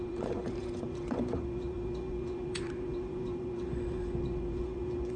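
A few soft rustles and light clicks from a plastic wrestling action figure being handled, with one sharper click about two and a half seconds in. Underneath run a steady hum and a faint regular ticking about twice a second.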